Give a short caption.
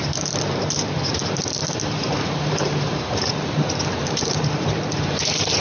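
Steady engine drone heard from inside a moving bus, with frequent short clicks and rattles from the body and fittings.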